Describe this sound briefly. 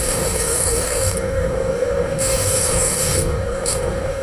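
Electro-fishing inverter running with a 200-watt bulb as its load.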